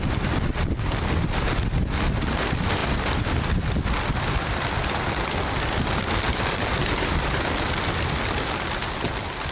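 A large flock of racing pigeons flapping their wings as they are released from a transport truck: a dense, continuous flapping that thins out near the end as fewer birds remain.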